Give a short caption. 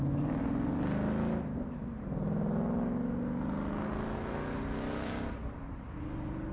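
A car accelerating hard past.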